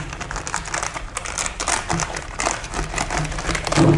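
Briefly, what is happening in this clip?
Clear plastic parts bag crinkling and rustling as hands open it and handle the bolt, rubber grommets and paperwork inside.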